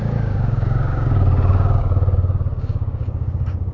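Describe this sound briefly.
Bajaj Pulsar NS400Z's single-cylinder engine idling.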